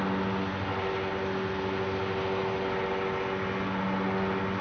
Huldange, Luxemburg - Huldange, gas station
An einer Tankstelle nahe der belgisch, deutschen Grenze.Der Klang des öffnen des Tankverschlusses, das Befüllen mit Benzin und das Geräusch der Tanksäule
At a gas station near the belgium and german border. The sound of opening the tank and filling it with gasoline. Parallel the sound of the gasoline pump.